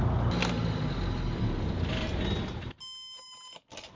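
Lehman marine diesel engine idling, with wind on the microphone. About three seconds in it gives way to the engine panel's steady, high-pitched alarm buzzer, sounding for under a second as the engine is shut down.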